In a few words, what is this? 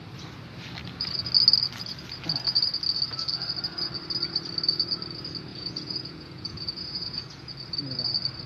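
insect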